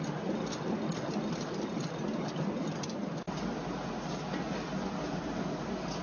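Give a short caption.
A steady rush of flowing water.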